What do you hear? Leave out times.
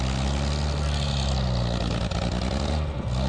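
Antique tractor's engine running under way, heard from the seat close to its upright exhaust stack. Its pitch sags and recovers slightly a few times as the engine speed shifts.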